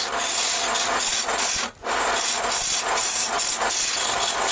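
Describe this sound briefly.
Wooden vase blank spinning on a belt-driven wood lathe while a long-handled turning tool cuts into it: a steady rough scraping hiss with a rapid chatter of the tool on the wood.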